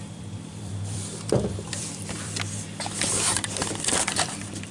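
Handling noise: a single sharp knock about one and a half seconds in, then rustling and crinkling with light clicks, over a faint steady low hum.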